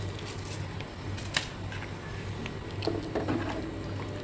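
A steady low hum with a few faint soft clicks.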